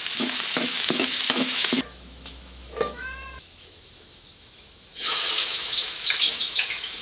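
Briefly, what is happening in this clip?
Chopped ginger, garlic and curry leaves frying in hot oil in a pan, a loud sizzle with sharp crackles and stirring.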